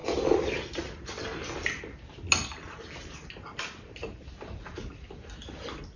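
Spoons and chopsticks clinking faintly against ceramic bowls and a pot during a meal, with a few sharper small clicks scattered through.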